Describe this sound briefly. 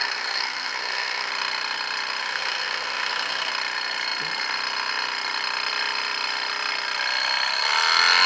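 Small kit-built DC electric motor started with a flick of the rotor and running steadily.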